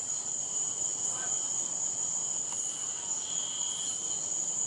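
Crickets singing in a steady chorus: a continuous high trill, with a second, lower trill that swells and fades.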